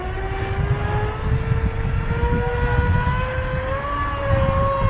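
Feilun FT011 electric RC speedboat running flat out across the water, its brushless motor and propeller giving a high whine that rises in pitch over the first few seconds and then holds.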